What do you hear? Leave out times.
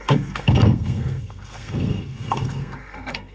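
Camp cooking gear being handled: a run of knocks and clatter as a portable stove case is set on a folding table and gear is pulled from the back of a vehicle.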